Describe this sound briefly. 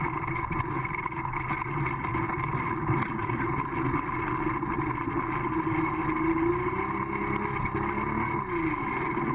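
Minsk motorcycle's small two-stroke single-cylinder engine running at low speed.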